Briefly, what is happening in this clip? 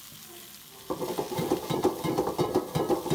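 Food sizzling in oil in a metal wok while a metal spatula stirs and scrapes, clinking against the pan.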